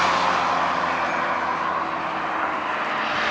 Punat, Skilift, Sheep
Ski lift with soundscape